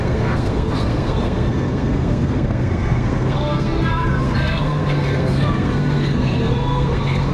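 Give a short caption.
Bass boat running at speed: the steady drone of its outboard motor under a loud rush of wind and water.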